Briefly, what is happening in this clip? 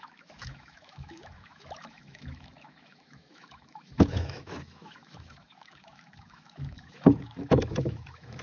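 Handling noise of a caught smooth-hound being unhooked on a plastic sit-on-top fishing kayak: irregular knocks, thumps and rustles against the hull.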